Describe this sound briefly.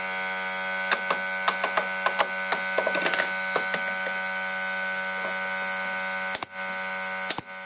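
Pneumatic nail gun firing nails into pallet boards, a quick irregular string of sharp clicks.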